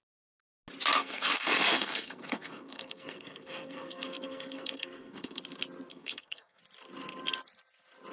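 After a second of silence, a short loud crinkling rustle of plastic packaging, then quieter clicks and rustling as small locking-hub parts and a screwdriver are handled.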